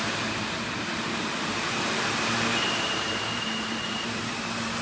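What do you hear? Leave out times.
R160A subway train standing at the platform with a steady hum.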